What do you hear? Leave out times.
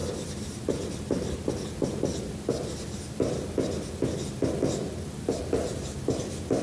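Dry-erase marker writing on a whiteboard: many short, irregular strokes and taps as words are written one after another, over a faint steady low hum.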